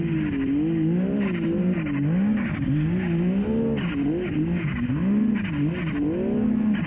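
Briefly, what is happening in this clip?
2018 Arctic Cat King Cat snowmobile's two-stroke engine, fitted with a 290 hp Precision EFI kit, revving up and down over and over as the sled is ridden through deep powder.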